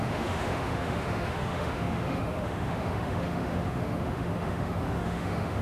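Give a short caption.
Boat engine humming steadily at a low pitch over the wash of water.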